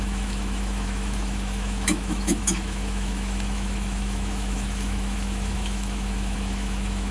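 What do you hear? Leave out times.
Hot oil sizzling steadily as potato and pointed gourd finger chips deep-fry in a metal kadai, over a steady low hum.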